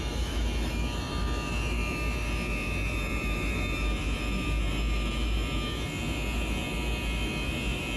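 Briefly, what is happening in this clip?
Electric hair clippers running with a steady buzzing hum.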